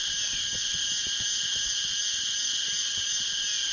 Crickets in forest. Mono track. Recorded on field in Nilgiri forests in India.
frogs, field-recording, forest, ambient, india, ambiance, western-ghats, morning, ambience, crickets, nature, nilgiris